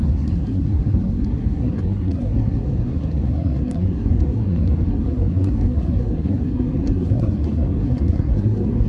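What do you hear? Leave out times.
Steady cabin rumble of an Airbus A320neo on final approach, its CFM LEAP-1A engines and the airflow over the airframe heard from a window seat over the wing, with a faint steady hum.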